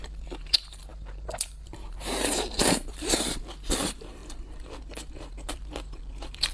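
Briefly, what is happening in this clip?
Close-miked mouth sounds of chewing crispy fried food.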